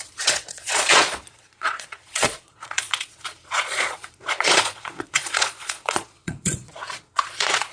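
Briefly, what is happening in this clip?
Packaging around a phone being torn open and unwrapped by hand: irregular tearing and crinkling in short bursts.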